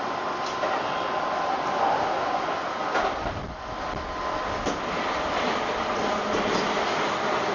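Running noise inside a Keihan 6000 series commuter train car under way: a steady rolling rumble with a thin steady whine. A few clicks come from the wheels and track, and the noise dips briefly about halfway through.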